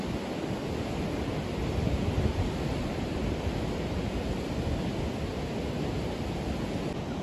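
Large river falls and rapids raging: a steady rush of whitewater.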